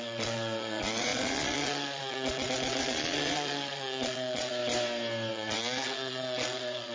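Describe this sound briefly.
Mobylette moped's small two-stroke single-cylinder engine running.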